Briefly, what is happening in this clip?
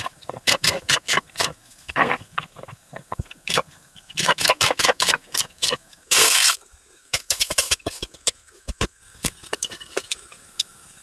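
Knife chopping okra on a plastic cutting board.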